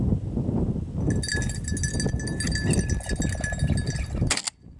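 A dog's bell jingling steadily from about a second in, over a low rumble, then a single loud shotgun shot near the end at a flushed bird.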